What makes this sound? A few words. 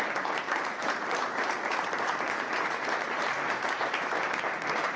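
audience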